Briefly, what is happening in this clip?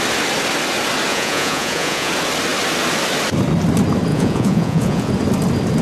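Steady hissing din of machinery on a potato-processing factory floor.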